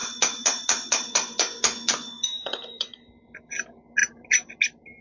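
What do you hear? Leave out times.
A hammer striking metal in bursts of quick, regular blows, each with a short metallic ring.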